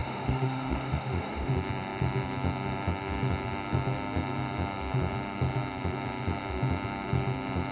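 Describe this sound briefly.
Pulsed MIG/MAG welding arc from an EWM Alpha Q inverter welder laying a weld bead: a steady, high-pitched buzz with an uneven low crackle underneath.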